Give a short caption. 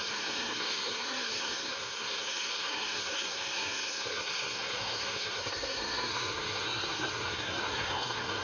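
Homemade gas-turbine jet engine running on a test stand.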